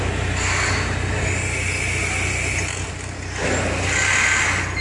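1917 Snow 600-horsepower gas compressing engine running: a steady low hum with a hiss that swells and fades every couple of seconds.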